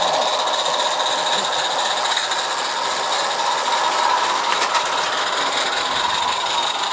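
Garden-railway model locomotives running on their track: a steady, rapid mechanical buzz with hiss.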